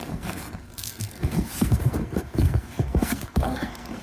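Cardboard box flaps and the plastic wrapping inside being handled: irregular rustling and crinkling with scattered light knocks, busier after about a second and a half.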